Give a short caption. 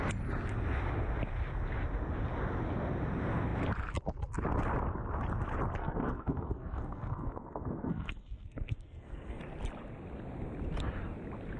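Ocean surf and churning water close against a head-mounted GoPro in the water, with wind buffeting the microphone and sharp splashes now and then.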